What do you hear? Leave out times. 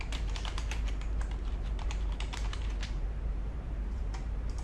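Typing on a computer keyboard: bursts of key clicks separated by short pauses.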